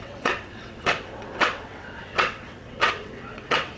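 Tweezers plucking hairs from a lace wig's hairline: six sharp clicks at an uneven pace, about one every two-thirds of a second.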